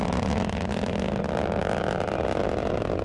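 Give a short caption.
Delta IV Medium+ (4,2) rocket in powered ascent, its RS-68 main engine and two solid rocket boosters firing: a loud, steady low rumble shot through with continuous crackling.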